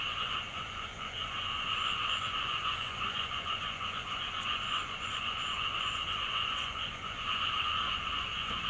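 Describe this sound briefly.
A dense, steady chorus of frogs calling, a continuous trilling drone.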